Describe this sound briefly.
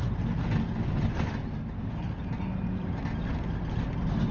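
City bus's diesel engine and drivetrain running steadily as it drives along a winding road, heard from inside the cabin near the driver.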